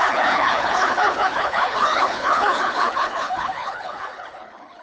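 A man laughing, the sound fading out gradually over the last couple of seconds.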